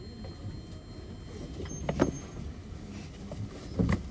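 Interior sound of an Osaka Monorail 2000 series car: a steady low rumble, with sharp clicks or knocks about two seconds in and again near the end.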